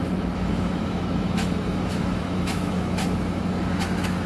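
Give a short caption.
Steady low hum of a running ceiling fan.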